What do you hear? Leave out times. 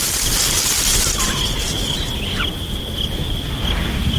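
Night-time forest ambience: a steady high insect trill, like crickets.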